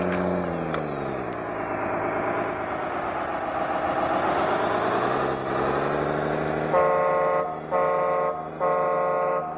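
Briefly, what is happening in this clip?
Simulated diesel engine sound of an electric 1/14-scale RC bulldozer.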